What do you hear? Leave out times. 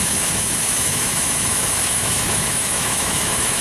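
John Deere 7420 tractor's engine running steadily under load while its high-dump wagon tips ear corn into a gravity box.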